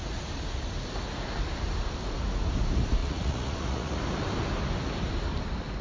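Ocean surf breaking and washing ashore, with wind rumbling on the microphone. It fades out near the end.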